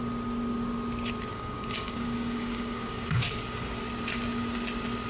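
A few light clicks and taps of a cooking utensil against a frying pan, with one fuller knock about three seconds in, over a faint steady hum.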